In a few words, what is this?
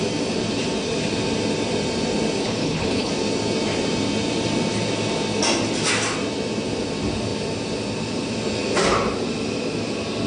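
rivet hammer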